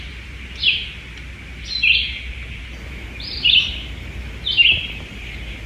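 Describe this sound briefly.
A bird calling faintly in the woods.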